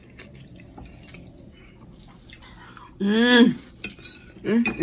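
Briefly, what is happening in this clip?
Cutlery clinking faintly against dishes during a meal.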